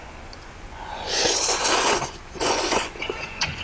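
A person slurping noodles from a bowl of beef noodle soup: a long slurp starting about a second in, then a shorter one.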